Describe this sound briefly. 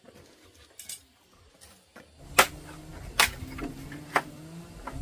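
Bamboo stems cracking and knocking: irregular sharp snaps, some loud, some in quick clusters.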